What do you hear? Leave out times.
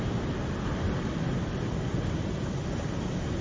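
Ocean surf breaking on a sandy beach.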